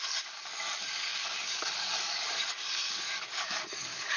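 Compressed air blowing hard from a long-nozzle air gun into the AC/heater housing behind the cabin air filter, a loud steady hiss that wavers near the end. It is clearing out debris that was keeping the housing from draining.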